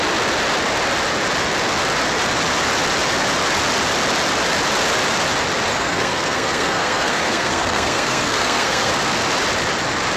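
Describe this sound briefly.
Electric Dynam Pitts RC plane heard through its own onboard camera's microphone. After a few clicks.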